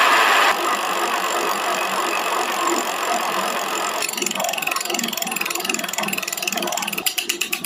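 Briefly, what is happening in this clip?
Dry, roughly 30-year-old Shimano LX freehub on a freewheeling rear wheel, picked up through a mic clipped to the rear derailleur: a dense whir of pawl clicks and dry, ungreased ball bearings rolling.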